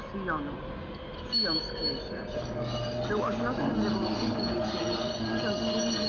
Berlin, Zions church, info terminal - berlin, zions church, info terminal
at the walkway to the church.the sound of an info terminal with several international languages describing the political history of the church.
At the end overwhelmed by the sound of a passing by tram.
soundmap d - social ambiences and topographic field recordings
Berlin, Germany, February 2012